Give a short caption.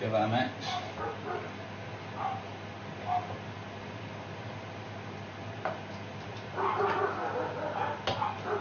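Utensils knocking and scraping in a stainless steel frying pan as marinated chicken pieces are tipped in and stirred into fried onions and spices.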